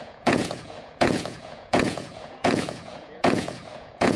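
Rifle fired in quick, even semi-automatic shots, six in all, about three-quarters of a second apart, each with a short trailing echo.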